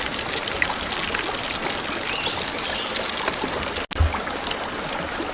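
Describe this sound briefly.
Stream water running over rocks: a steady rushing hiss.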